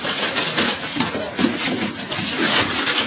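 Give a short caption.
Whippet puppies crawling over newspaper: continual rustling and crinkling of the paper under their paws.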